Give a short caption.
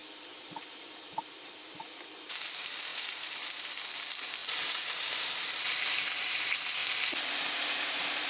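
Knife slicing an onion on a cutting board, a series of light taps.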